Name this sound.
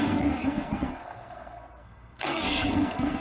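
outboard motor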